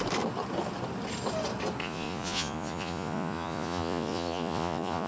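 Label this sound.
hand tools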